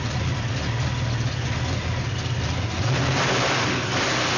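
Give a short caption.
Radial engine running steadily on a test stand, with a deep, even low rumble.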